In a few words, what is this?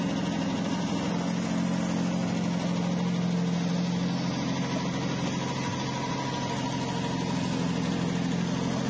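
soybean dehuller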